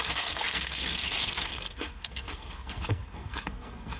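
Crunchy Chezzeles cheese snack rings being chewed up close, with dense loud crunching for the first second and a half, then softer irregular crunching. The snack is hard.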